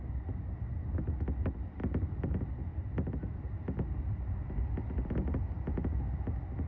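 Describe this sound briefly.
Running noise of a moving train heard from inside the car: a steady rumble of wheels on the rails, broken by frequent clicks and knocks as the wheels pass rail joints and points, with a faint steady high whine.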